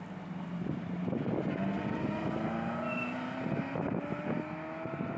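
A car engine accelerating away, its note rising steadily for several seconds. Wind buffets the microphone in loud gusts, about a second in and again near four seconds.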